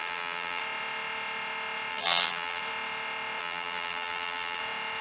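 Electric vibrating soil sieve (Xava Garden-Master) running, a steady even machine hum as its vibration motor shakes the screen to sift the soil. A short rustling burst about two seconds in.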